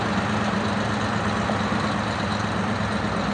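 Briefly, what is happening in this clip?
Scania R620 truck's V8 diesel engine idling with a steady hum.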